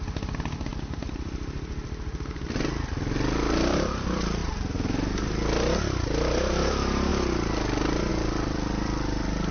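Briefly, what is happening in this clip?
Trials motorcycle engine running at low revs on a steep rocky climb.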